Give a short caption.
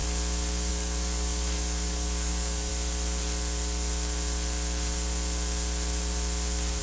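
Steady electrical mains hum with a buzzy row of overtones and a hiss over it, unchanging throughout: the noise of a blank, unrecorded stretch of videotape playing back as static.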